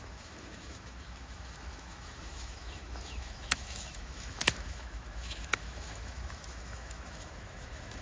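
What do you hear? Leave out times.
Irregular rustling and crackling, with scattered sharp snaps, of fiddlehead fern stems and fronds being handled and broken.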